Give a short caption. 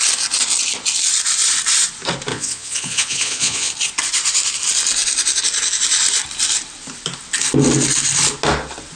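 Stiff plastic-bristled scrub brush scrubbing a wooden model ship in soapy water: a rapid, uneven back-and-forth rasping that comes and goes in stretches. A few sharp knocks and clatters come as the model is handled.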